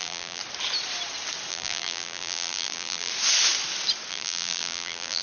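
Outdoor ambience with small birds chirping and a thin steady high tone under a soft hiss. It is broken by two louder rustling swells, about three and four seconds in.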